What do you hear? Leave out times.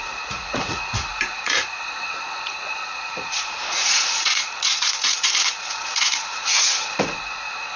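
A few knocks and clicks of a fork and plate as steak is slid onto a salad plate.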